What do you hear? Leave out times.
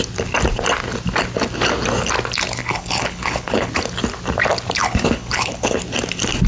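Close-miked eating: a person chewing and biting spicy tteokbokki and fried snacks, with many short, sharp, wet clicks and crunches of mouth and food.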